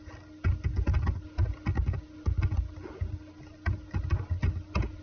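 Typing on a computer keyboard: a run of uneven key clicks with dull thumps, one sharper click near the end, over a faint steady hum.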